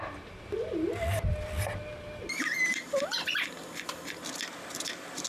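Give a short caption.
Chef's knife slicing and chopping potatoes, carrots, onions and cabbage on a wooden cutting board.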